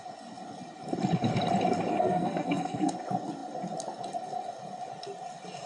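Underwater bubbling and gurgling from a scuba diver's exhaled breath, swelling about a second in and easing off over the next few seconds, over a steady hum.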